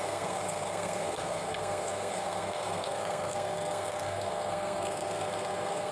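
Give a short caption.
Chicken pakoda pieces deep-frying in hot oil: a steady bubbling sizzle dotted with fine crackles. A steady low hum runs under it.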